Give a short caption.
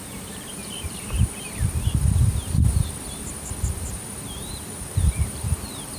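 Insects in a summer field: a steady high-pitched buzz.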